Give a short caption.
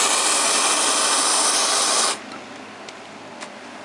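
Hand-held gas torch on a yellow fuel cylinder, hissing steadily as its flame plays on magnesium shavings in a cast iron skillet.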